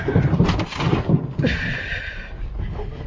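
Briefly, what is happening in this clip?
Aluminium canoe on a portage cart being wheeled over a rough forest track, the hull rattling and rumbling in irregular jolts and knocks.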